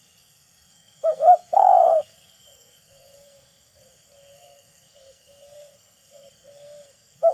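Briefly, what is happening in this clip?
Spotted dove cooing.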